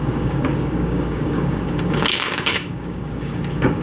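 A deck of tarot cards being shuffled by hand: a brief burst of rapid card flutter and slaps a little past halfway, with a faint tap of the cards before and near the end.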